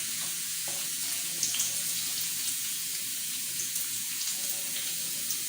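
Sliced red onions frying in hot oil in a pan: a faint, steady sizzle with a few light crackles.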